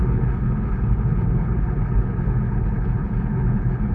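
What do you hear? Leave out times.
Sling 2's Rotax 912 flat-four engine heard from inside the cockpit during a touch-and-go: a low throttled-back rumble.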